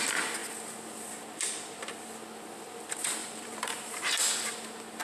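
Scattered clicks and knocks of hands handling the metal chassis and parts of a Dell OptiPlex 755 desktop computer during disassembly. The loudest knocks come right at the start and about four seconds in, over a steady low hum.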